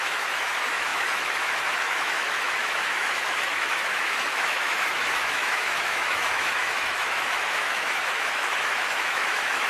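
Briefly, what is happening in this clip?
Audience applauding, a steady crowd of clapping hands.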